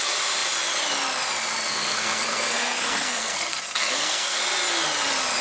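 Corded electric carving knife running as its blades saw through a rack of cooked pork spareribs, a steady buzz whose pitch wavers as it cuts, with a brief change about three and a half seconds in.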